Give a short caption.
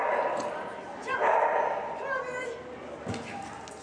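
A dog barking and yipping over and over in short bursts as it runs an agility course.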